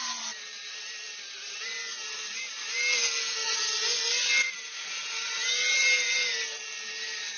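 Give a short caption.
Angle grinder running a Diablo Steel Demon flap disc against a rusted iron railing to strip the rust. A steady motor whine dips and recovers in pitch as the disc bears on the metal, over a gritty hiss.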